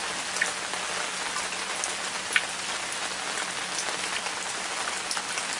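Steady rain falling on hard surfaces, with scattered sharper drips landing close by, the loudest about half a second in and again about two and a half seconds in. A faint low steady hum runs underneath.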